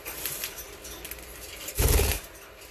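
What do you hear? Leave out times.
Budgerigars pecking seed from an open hand: a run of small clicks and cracks from the beaks on the seed.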